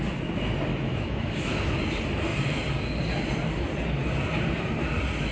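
Alstom R160A subway train running between stations: a steady, loud rumble of steel wheels on rail and the car body in motion.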